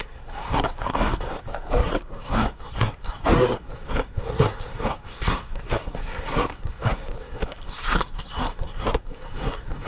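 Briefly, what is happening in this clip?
Close-miked biting and chewing of a large frosty chunk of ice: loud, dense crunching and crackling with sharp snaps, going on without a break.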